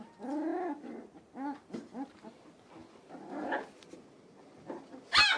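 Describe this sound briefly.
Litter of three-week-old Cane Corso puppies whining and whimpering in short pitched calls.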